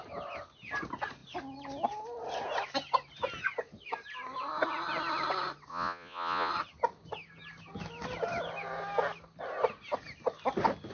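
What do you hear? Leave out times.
A backyard flock of chickens clucking, with a few longer drawn-out calls among the clucks and many short clicks throughout.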